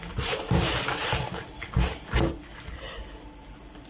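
Hand mixing and kneading soft dough in a plastic mixing bowl, with three dull thumps in the first two and a half seconds as the hand presses the dough against the bowl, then quieter squishing.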